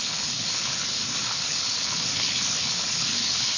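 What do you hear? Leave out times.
Salted mackerel pieces frying in hot oil in a wok: a steady sizzle that gradually grows louder.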